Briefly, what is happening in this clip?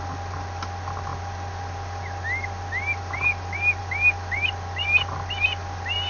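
Ospreys calling.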